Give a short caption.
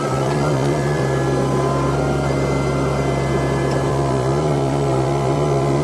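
Komatsu PC128 excavator's diesel engine running steadily, heard inside the cab, with a hydraulic whine that shifts in pitch as the boom and bucket are worked.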